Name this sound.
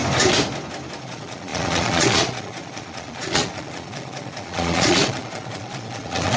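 stationary engine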